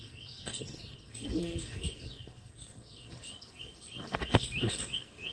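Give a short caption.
A small bird calling outdoors, a long run of short, quickly repeated high chirps.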